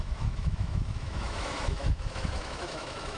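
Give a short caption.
Motorcycle riding slowly through town streets: the engine runs under steady road noise.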